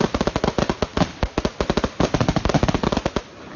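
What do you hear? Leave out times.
Fireworks finale barrage.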